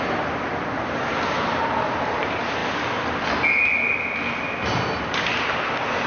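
Ice hockey rink noise: a steady wash of sound from play on the ice and the arena, with a single short high whistle tone about three and a half seconds in and a couple of sharp knocks near the end.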